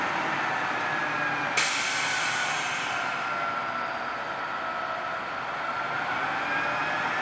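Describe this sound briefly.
A 1986 Kenworth C500's Cummins NTC 300 diesel running steadily while its PTO-driven hydraulic hoist lowers a roll-off container onto the bed, with a whine that slowly wavers up and down in pitch.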